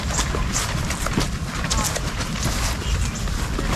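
Footsteps on a grass lawn, soft irregular thuds about two a second, over a low steady rumble.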